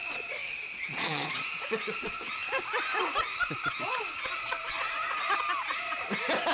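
A dubbed-in laugh track of an audience chuckling and laughing, which builds up about a second in, over the high, held, screeching string notes of the shower-murder film score.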